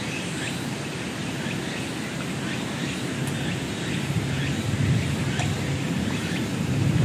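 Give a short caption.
Outdoor ambience.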